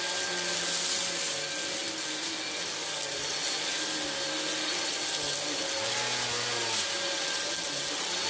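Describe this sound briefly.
PowerForce bagless upright vacuum cleaner running steadily with a constant motor whine as its brushroll is pushed back and forth over a carpet mat strewn with confetti and grit.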